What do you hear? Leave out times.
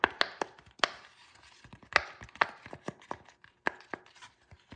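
Fingers pressing through the bubbles of a silicone pop-it fidget toy.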